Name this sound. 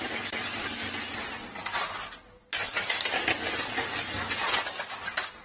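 coin pusher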